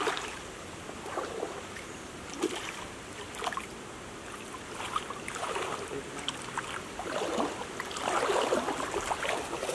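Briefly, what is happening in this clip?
Irregular splashing and sloshing of legs wading through a shallow stream, over a steady hiss of flowing water.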